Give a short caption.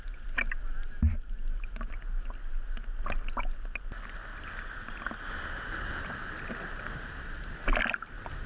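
Sea water sloshing and splashing against a waterproof action camera bobbing at the surface of choppy water, coming in irregular surges.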